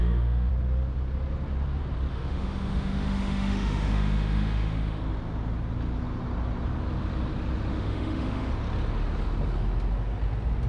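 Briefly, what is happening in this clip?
A car driving through town, heard from inside the car.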